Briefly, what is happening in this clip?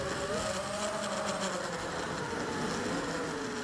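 Racing quadcopter's Cobra 2100kV brushless motors spinning DYS 5x4.5 three-blade propellers, a whine whose pitch rises and falls with the throttle. It stays low and wavering for most of the time.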